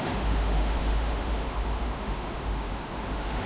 THe wind moves the leaves of some trees on a hill. The recorder is placed inside the little house with thw windows and door open.